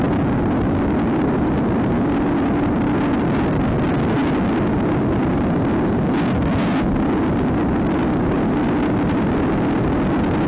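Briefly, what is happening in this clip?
Trail motorcycle engine running steadily at cruising speed, a constant drone mixed with wind rush on the microphone.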